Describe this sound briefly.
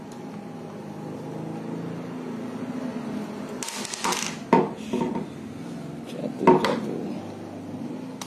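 Small metallic clicks and scrapes of a screwdriver turning out the blade screws of a hair clipper, with a few louder clatters.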